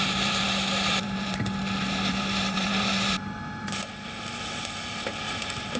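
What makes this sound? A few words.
welding arc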